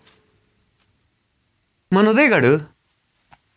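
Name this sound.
cricket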